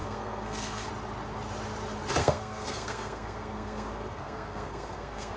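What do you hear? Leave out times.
Styrofoam flotation foam being torn and pried out of an aluminum Jon boat's seat compartment.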